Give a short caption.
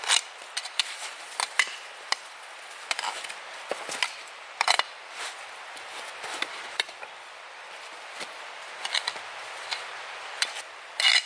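Irregular sharp clicks and knocks of hard objects, a few much louder than the rest, over a steady hiss.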